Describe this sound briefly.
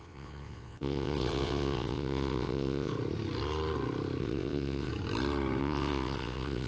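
Can-Am Maverick X3 turbo side-by-side engine revving up and down as it climbs over a log.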